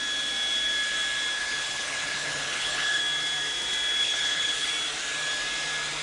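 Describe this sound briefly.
Lupe Pure cordless stick vacuum running steadily, a high motor whine over rushing air, as its floor head is pushed back and forth over wiry carpet picking up porridge oats and cornflakes.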